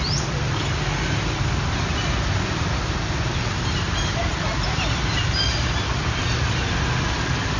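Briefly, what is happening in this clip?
Steady low outdoor rumble with faint, short high chirps and a couple of quick rising whistles scattered through it.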